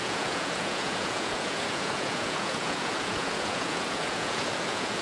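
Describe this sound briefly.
Shallow stream flowing over stones and pebbles: a steady, even rush of water.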